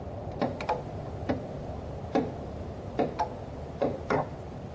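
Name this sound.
hand tool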